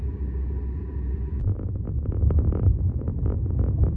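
Steady low road and engine rumble inside a moving car. About one and a half seconds in, a sharp click, after which the rumble is joined by irregular knocks and rustling.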